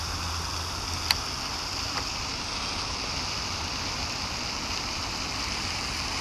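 Steady wind and water noise on a head-mounted action camera by a pond with a spraying fountain aerator, with one sharp click about a second in.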